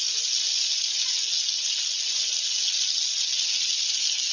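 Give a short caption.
Whole squid sizzling on a hot pan: a steady, loud hiss.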